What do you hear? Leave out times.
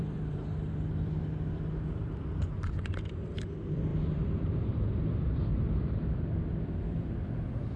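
A steady engine drone runs throughout.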